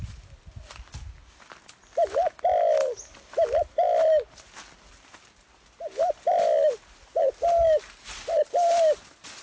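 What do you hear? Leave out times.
A dove cooing over and over.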